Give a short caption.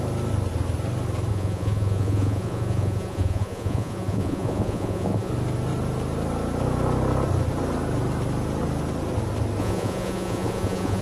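Yamaha YBR250's single-cylinder four-stroke engine running steadily as the motorcycle rides along a dirt track, its low note shifting a couple of times.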